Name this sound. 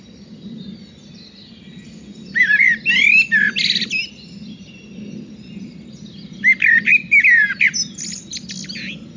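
songbird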